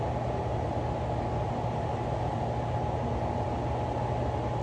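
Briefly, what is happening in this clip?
Steady rush of water pouring over a dam spillway and running through the river below it, with a low hum and a thin high tone held steady underneath.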